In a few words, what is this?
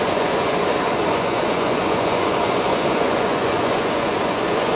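blowtorch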